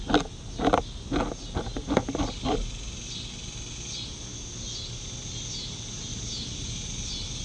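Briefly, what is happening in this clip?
Cottontail rabbit crunching a piece of carrot close to the microphone.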